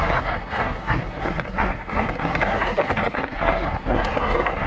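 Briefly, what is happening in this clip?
Mountain bike tyres rolling over loose gravel and stones on a descent: a dense crunching crackle full of small clicks and knocks.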